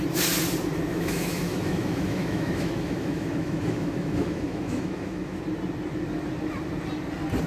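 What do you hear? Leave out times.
Diesel locomotives of a multi-engine consist (two ALCO and one EMD) running with a loud, steady engine drone.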